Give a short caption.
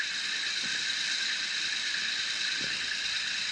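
Heavy gin pole trucks running their winches to pull a drilling-rig draworks up a ramp: a steady high-pitched whine over a loud hiss, with a few faint knocks.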